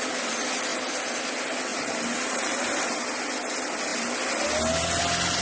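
Kia Rio's petrol engine running under an open hood, with a steady hiss. About four seconds in it is revved, the pitch rising and then held.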